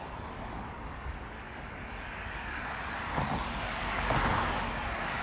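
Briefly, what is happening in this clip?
Road traffic on a multi-lane road: cars passing close by one after another, their tyre and engine noise swelling and fading.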